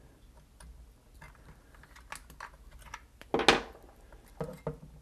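Light plastic clicks and taps from handling a TI-83 Plus graphing calculator while its battery cover is off and the AAA batteries are being taken out, with one louder short scuff about three and a half seconds in.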